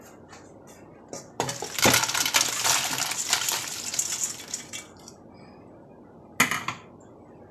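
Boiled crawfish, corn cobs and onion sliding out of a tipped metal pot into a metal pan, a rattling clatter of hard shells against metal for about three seconds, then one more short clatter near the end.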